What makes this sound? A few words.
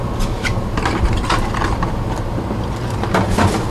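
clicks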